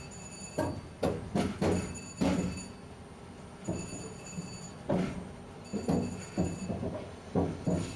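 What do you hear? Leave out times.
Railyard turntable turning with a passenger club car aboard.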